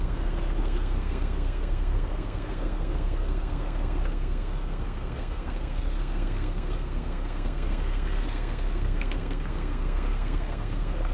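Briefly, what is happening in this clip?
Scania R520 timber truck's V8 diesel running at low revs, a steady low rumble, as the truck reverses slowly with its empty log trailer, with wind noise on the microphone.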